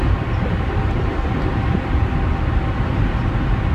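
Steady low rumble on the deck of a DFDS Seaways ferry under way: the drone of the ship's machinery with wind buffeting the microphone, and a faint steady hum above it.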